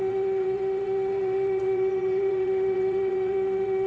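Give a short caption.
Civil defence air-raid siren sounding in a test.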